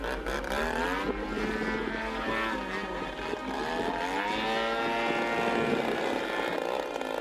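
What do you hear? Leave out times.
GP 123 engine of a 108-inch Extra 330LT radio-control aerobatic plane in flight.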